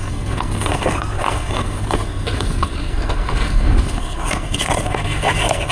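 Scattered light clicks, taps and rustles of hands handling hair, a towel and small items, over a steady low hum.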